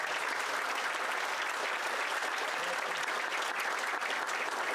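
Audience applauding, many hands clapping at a steady, even level.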